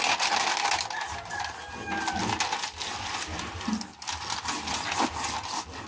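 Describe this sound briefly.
Plastic static-cling window film crinkling and rustling as hands smooth it onto window glass and lift it off again.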